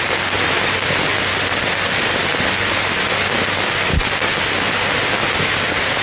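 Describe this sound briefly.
Steady hiss of a blank soundtrack, broken by a few single sharp clicks.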